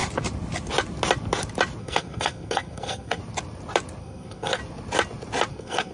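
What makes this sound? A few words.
knife chopping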